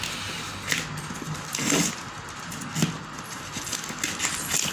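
Plastic parcel wrapping rustling and crinkling as it is handled and slit open with a box cutter, with louder crackles about one, two and three seconds in.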